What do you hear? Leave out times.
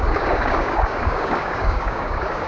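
Water lapping and splashing lightly against a canoe on a lake, with wind rumbling on the microphone.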